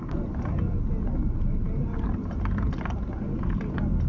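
Car cabin noise while driving: a steady low engine and road rumble, with scattered faint clicks and rattles.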